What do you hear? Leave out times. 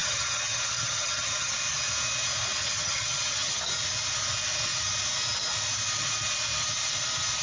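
Cordless drill spinning a cylinder hone inside a Harley Sportster cylinder, cross-hatching the lubricated bore so new piston rings can seat.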